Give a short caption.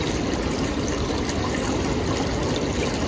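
Shallow woodland creek flowing steadily.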